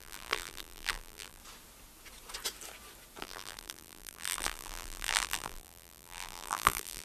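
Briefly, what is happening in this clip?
Paper pages of a small hardcover diary rustling as they are flipped and handled, in short irregular rustles with a few soft knocks as the book is moved on a stack of books.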